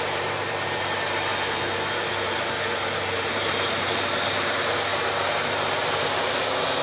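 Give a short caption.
Fendt 718 Vario tractor pulling an eight-furrow Ovlac plough, with a Kuhn cultivator on the front.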